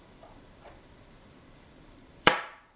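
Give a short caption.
A go stone snapped down onto a wooden go board.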